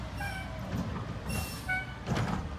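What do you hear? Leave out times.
Mack LR garbage truck's engine running low as it creeps forward, with several sharp air-brake hisses and short high squeaks as it stops and starts.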